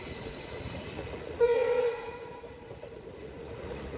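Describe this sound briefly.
Express train heard from on board, hauled by an ALCO WDG-3A diesel locomotive: steady running rumble with rapid wheel clicks on the rails and faint high wheel squeal on the ghat curves.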